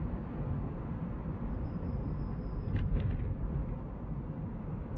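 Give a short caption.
Car driving on a paved road, heard from inside the cabin: a steady low rumble of engine and tyres.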